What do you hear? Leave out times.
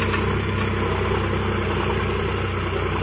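Sonalika RX 47 4WD tractor's diesel engine running steadily under load as it pulls a five-tine plough through the soil.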